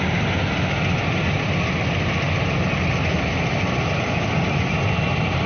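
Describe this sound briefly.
Dasmesh tractor-mounted combine harvester running steadily as it cuts and threshes ripe paddy: an unbroken engine and machinery drone with a faint steady whine above it.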